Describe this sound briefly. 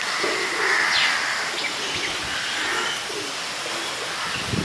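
Birds calling in a garden: a dove cooing low over and over among small birds' chirps.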